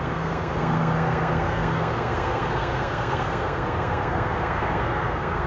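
GE ES44AH and ET44AH diesel locomotives approaching with a coal train: a steady engine drone over a wash of noise, with a low hum that fades about two seconds in.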